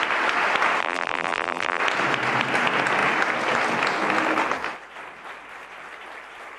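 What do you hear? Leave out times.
A large audience applauding steadily.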